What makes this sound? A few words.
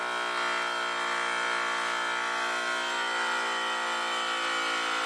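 rotary buffer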